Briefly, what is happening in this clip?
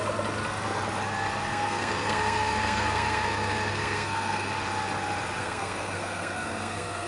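Variable-speed Bridgeport milling machine head running in reverse. Its motor and drive whine rises in pitch as it spins up.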